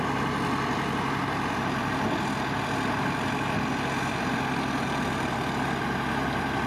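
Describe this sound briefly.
Heavy diesel earth-moving machinery running steadily.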